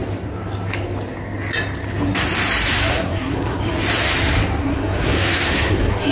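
Close-up sounds of eating rice and curry by hand from a glass plate. There is a sharp clink about one and a half seconds in, then three hissing swells, each under a second long.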